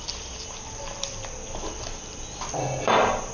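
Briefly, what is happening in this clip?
A spatula stirring indigo paste in a stainless steel bowl.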